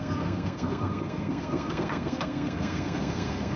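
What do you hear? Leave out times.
Doosan excavator's diesel engine and hydraulics running steadily, heard from inside the cab, with a whine that comes and goes as the boom and bucket work wet ditch muck.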